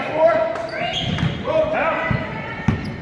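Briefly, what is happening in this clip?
Basketball being dribbled on a hardwood gym floor, a scatter of bounces, under continuous shouting and chatter from players and spectators in a large gym.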